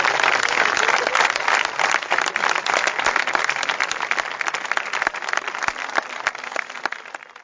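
Theatre audience applauding, a dense patter of hand claps that thins and fades away, stopping shortly before the end.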